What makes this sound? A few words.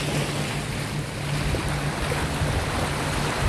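ocean waves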